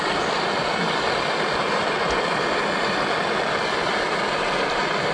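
Small backpacking gas stove burning under a pot: a steady rushing hiss.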